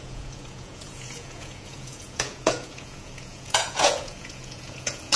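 Whole spices dropping onto onions frying in oil in a pressure cooker, with a faint sizzle, then a few sharp clatters of the steel ladle against the pot and the plate being set down, the loudest around the middle.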